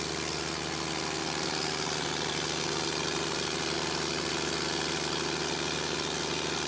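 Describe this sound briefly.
Unenclosed 180 kVA John Deere diesel generator set running steadily at a constant speed, loud and even.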